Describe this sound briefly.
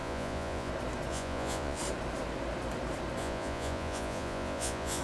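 Black felt-tip permanent marker scratching on paper in short, faint strokes as letter outlines are traced, over a steady low room hum.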